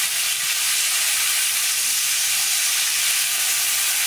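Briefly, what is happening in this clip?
Fish pieces sizzling steadily as they fry in hot oil in a shallow black iron pan, with a few clinks of the metal spatula against the pan as they are turned.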